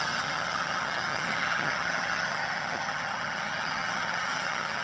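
New Holland TC56 combine harvester running steadily while harvesting rye: a continuous, even drone of the diesel engine and threshing machinery with a hiss over it.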